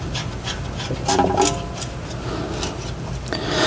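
Lug nuts being spun by hand onto wheel studs to hold a steel toe plate against the brake rotor: faint metallic clicks and scraping, with a brief slightly louder metal clink about one and a half seconds in.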